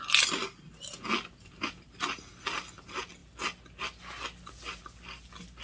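A person biting into and chewing a large crisp fried-egg-flavoured snack chip: a quick run of crunches, several a second, strongest just after the bite and fainter as the chewing goes on.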